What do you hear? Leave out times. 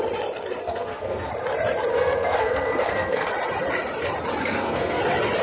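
Loud, continuous rumbling noise with no distinct bangs: the on-scene sound of a firecracker factory fire.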